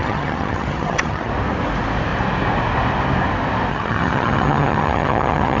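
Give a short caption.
Steady hum of distant city road traffic.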